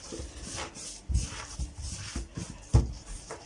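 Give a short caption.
Hands kneading and rolling soft dough on a floured stone countertop: irregular dull thumps and rubbing as the dough is pressed and pushed along the counter.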